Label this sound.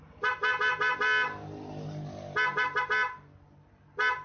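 vehicle horn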